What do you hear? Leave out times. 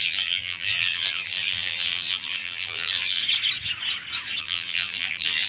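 A flock of budgerigars chirping and chattering continuously, many birds calling over one another at once.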